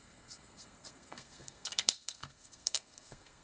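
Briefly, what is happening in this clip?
Letraset Promarker alcohol markers being handled and stroked on card: scattered sharp clicks and short runs of quick, light scratching strokes, over a faint steady high whine.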